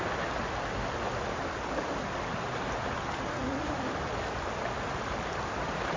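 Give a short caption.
Fast mountain river rushing: a loud, steady, unbroken roar of water.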